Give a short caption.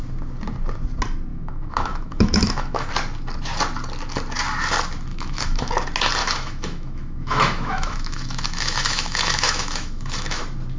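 Hockey card pack wrappers being torn open and crinkled by hand in several bursts, with cards being handled between them.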